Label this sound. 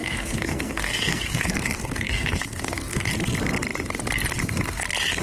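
ice skates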